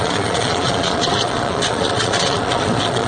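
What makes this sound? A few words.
crepe paper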